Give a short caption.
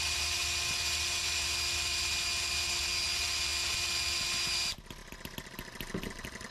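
A cordless drill spins the flywheel of an M18 model engine to crank it over, in three runs of a steady high whine.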